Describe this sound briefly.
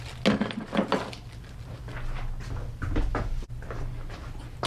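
Metal clanks and knocks as an RCBS Green Machine reloading press is lifted off a workbench, its loose parts rattling. Softer handling bumps follow.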